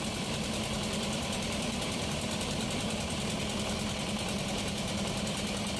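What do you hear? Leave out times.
Crane's diesel engine running steadily under load while hoisting a bridge girder, its engine note shifting slightly a couple of times.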